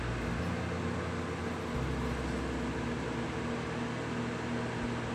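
Steady background hum and hiss, like a running fan or air conditioner.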